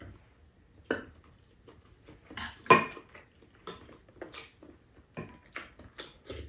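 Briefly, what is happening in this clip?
Chopsticks and spoons tapping and scraping against ceramic bowls during a meal: scattered light clicks.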